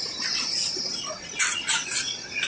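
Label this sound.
badminton racket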